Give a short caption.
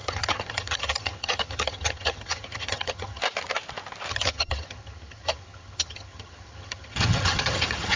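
Thin plastic water bottles and a roll of packing tape being handled: many scattered small crinkles and clicks of plastic.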